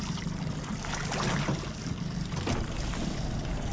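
Small fishing boat at sea: a steady low hum from the boat's engine, with wind on the microphone and water lapping against the hull.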